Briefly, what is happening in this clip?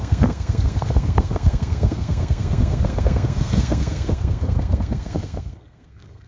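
Loud, buffeting rush of wind on the microphone from a boat moving across open water.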